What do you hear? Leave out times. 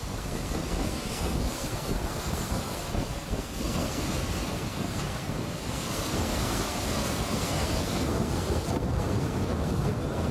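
Wind buffeting the microphone over a steady rush of waves and water at sea, with no distinct engine note standing out.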